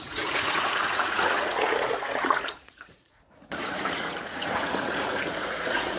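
Water poured from a large plastic jug into a plastic tub of whole radishes and vegetables, splashing in a steady rush. The pour breaks off for about a second midway, then resumes.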